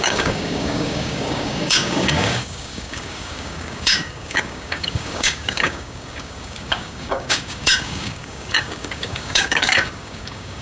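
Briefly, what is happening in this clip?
Metal hand-tool work on a steel beam: scattered sharp clicks and knocks.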